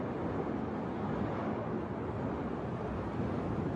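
Large chemical-plant fire burning with a steady, loud rushing noise, even throughout, with no separate bangs or blasts.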